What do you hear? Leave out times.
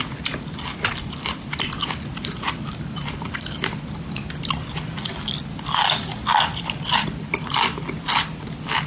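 Close-up crunching and chewing of raw cauliflower.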